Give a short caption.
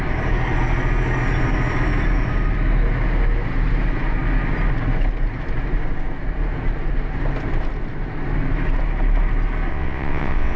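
Massey Ferguson 6499 tractor's six-cylinder diesel engine running steadily, heard from inside the cab as a constant low drone.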